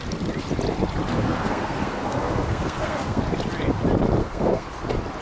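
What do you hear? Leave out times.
Water splashing and sloshing as salmon smolts are netted and shifted in mesh baskets through tubs of water, with wind rumbling on the microphone.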